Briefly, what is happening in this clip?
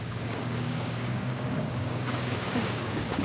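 Jet ski engine idling steadily, with a low hum that holds its pitch, over a steady hiss of wind and water.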